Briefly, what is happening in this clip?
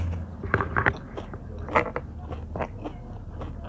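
Close-up eating sounds.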